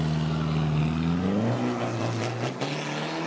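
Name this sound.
diesel pickup engine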